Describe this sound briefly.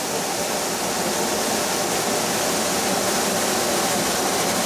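Waterfall splashing up close: a steady rush of falling water.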